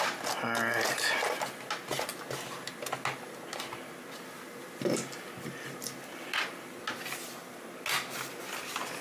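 Scattered plastic clicks and taps from a Lenovo ThinkPad T520's keyboard as it is pressed and seated into the laptop's palmrest by hand, and the laptop is handled.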